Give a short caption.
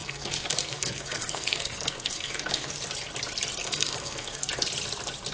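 Cold water running steadily from a kitchen faucet, splashing over an etched aluminum enclosure and into a plastic tub of rinse water, washing off ferric chloride etchant.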